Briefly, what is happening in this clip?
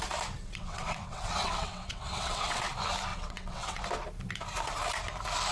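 Small toy remote-control stunt car with electric motors driving and tumbling on a tiled floor: its plastic wheels and body scrape, rattle and click irregularly as it spins and flips over.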